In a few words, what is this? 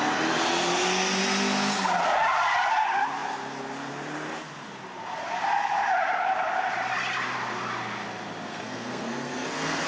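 car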